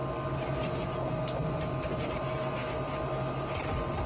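Steady machine hum from the air handler and water heater equipment, with a few light taps and scrapes as a furnace air filter is pushed into its slot.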